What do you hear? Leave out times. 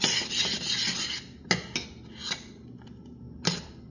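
A metal spoon scraping and clinking against a stainless steel saucepan while stirring thick praline sauce.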